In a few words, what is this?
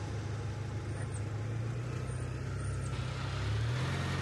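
truck engine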